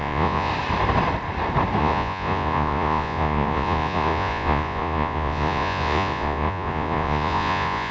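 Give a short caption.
Wind buffeting the microphone over the hiss and rush of bow spray as a sailing yacht under sail cuts through choppy water.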